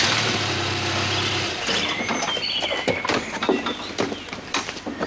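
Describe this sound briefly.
A minivan's engine and tyre noise die away as it comes to a stop.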